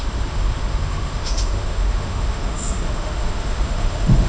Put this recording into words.
in a hurry, had to escape the rain, which quickly approached while recording, (Sony PCM D50, Primo EM 172)